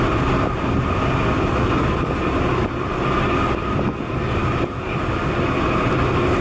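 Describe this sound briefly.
Steady engine drone of a boat under way, with wind and water wash mixed in.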